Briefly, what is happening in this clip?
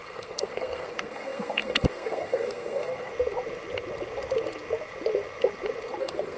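Muffled underwater gurgling and sloshing of water against a submerged camera.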